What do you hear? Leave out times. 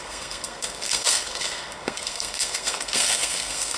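Clear plastic shrink-wrap being peeled off a laptop box and crumpled by hand.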